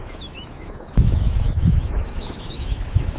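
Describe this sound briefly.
Small birds chirping in the background.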